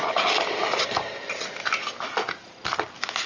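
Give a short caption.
Hands handling and opening a small black cardboard box of Panini Dominion hockey cards: a run of short taps, scrapes and rustles of cardboard.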